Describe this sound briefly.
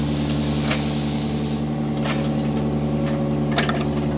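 Yanmar mini excavator's diesel engine running steadily while it digs.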